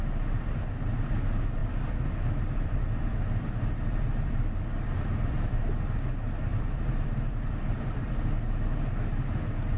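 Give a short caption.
A steady, loud low rumble of background noise with no speech, even throughout.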